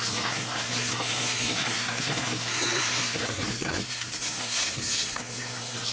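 Rustling and small clicks of handling at a podium, with a few heavier low thumps about three and a half seconds in, over a steady low electrical hum.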